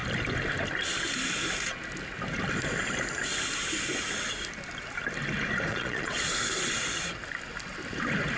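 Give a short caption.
Underwater scuba breathing through a regulator.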